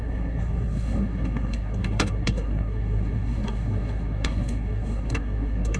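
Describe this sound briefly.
Motorhome engine running, heard from inside the cab.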